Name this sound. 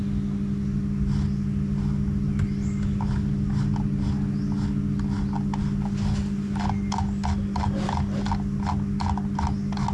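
hum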